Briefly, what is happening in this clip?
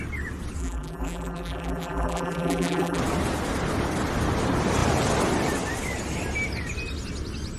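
Outdoor nature ambience.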